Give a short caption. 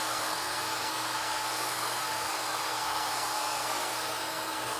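A handheld drill spinning a 120-grit sanding disc against a wooden vessel turning on a lathe, sanding back black aniline dye: a steady motor whine over a continuous hiss of abrasive on wood.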